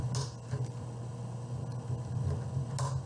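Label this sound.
puzzle cube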